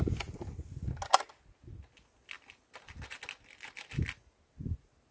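Clicks and knocks from a Hatsan Torpedo 155 Vortex underlever air rifle being handled between shots: a quick cluster of sharp clicks at the start, then scattered light clicks for a few seconds.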